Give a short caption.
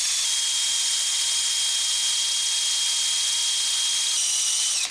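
Makita cordless drill spinning a wooden spindle hard against a wooden hearth board to build a friction-fire ember. After a few faint handling knocks.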